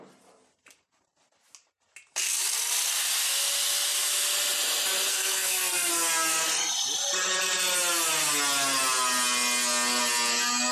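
Electric angle grinder starting up about two seconds in and cutting into the steel of a car's rear quarter panel. Its high whine sags and recovers as the wheel bites into the metal, with a few light handling knocks before it starts.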